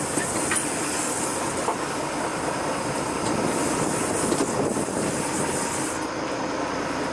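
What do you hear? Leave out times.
Fishing boat's engine running steadily under way, mixed with water rushing along the hull and wind on the microphone.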